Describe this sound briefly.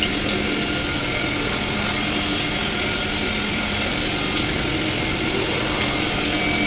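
Steady machine hum with several held tones and an even level, from a motor running continuously.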